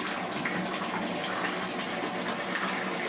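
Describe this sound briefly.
Bath tap running, a steady stream of water pouring into a partly filled bathtub.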